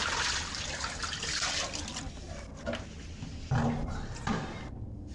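Water poured out of a plastic bucket splashing onto a tiled floor, strongest over the first two seconds and then fading, with a couple of short knocks near the middle.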